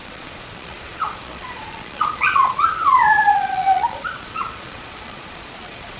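Samoyed puppy whimpering: a few short high whines, then one longer whine that slides down in pitch, over about three seconds.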